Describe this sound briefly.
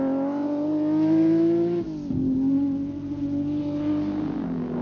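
BMW M1 rally car's straight-six engine howling at high revs, its pitch climbing through each gear and dropping sharply at the shifts, with quick dips and blips as it slows for bends.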